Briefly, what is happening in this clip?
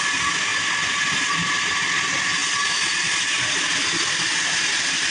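Log band sawmill running steadily: an even, high-pitched rushing noise with a faint steady whine, with no separate knocks or changes in pitch.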